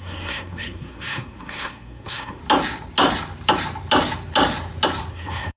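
Hand ratchet with a 3/8-inch Allen-bit socket backing out a rusty brake caliper bolt: a rasping run of ratchet clicks on each return swing, about two strokes a second.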